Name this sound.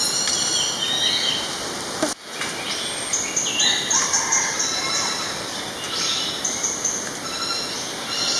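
birds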